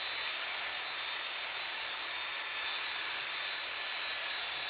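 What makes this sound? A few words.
belt sander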